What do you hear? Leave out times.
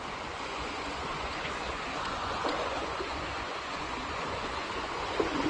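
River water flowing steadily, with a few brief louder sounds rising above it now and then.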